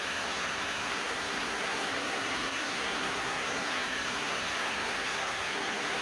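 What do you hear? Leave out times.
Heavy rain pouring down in a steady, dense rush.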